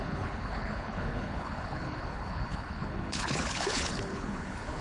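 A striped bass released back into the river hits the water with one short splash about two-thirds of the way in.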